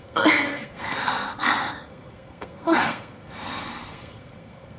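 A woman's gasping breaths and sighs, about five short ones in a row, three of them sharper and louder.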